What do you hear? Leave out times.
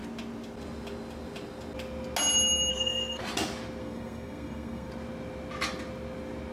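Metal trays and racks of a small toaster oven knocking and clinking as it is handled, over a steady hum.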